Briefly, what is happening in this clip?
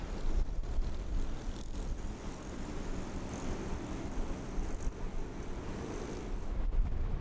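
Strong wind buffeting the microphone.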